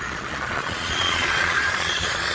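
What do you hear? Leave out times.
Traffic and road noise heard while moving along a city road, with wind on the microphone.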